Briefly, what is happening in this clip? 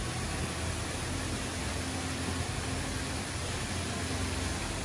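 Steady rush of water pouring in a thin curtain from an indoor fountain into a basin.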